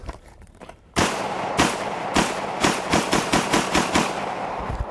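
MKA 1919 semi-automatic 12-gauge shotgun firing a rapid string of about ten shots, starting a little over a second in. The shots come faster toward the end, with the report ringing on between them.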